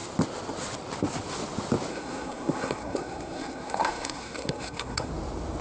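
Scattered light knocks, clicks and scuffs: footsteps on loose dug garden soil and the handling of the camera as it is taken up by hand, with a sharper click at the very start.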